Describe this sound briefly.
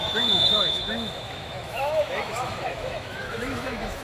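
Busy wrestling hall: many voices of coaches and spectators echo together, with repeated short squeaks of wrestling shoes on the mat.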